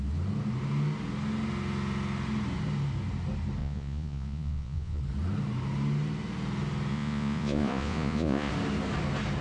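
LS V8 of a Holden Commodore VE SS with headers and race pipes, blipped up from idle and back down about three times. Around the last rev there is a scatter of crackles and pops from the freshly tuned exhaust.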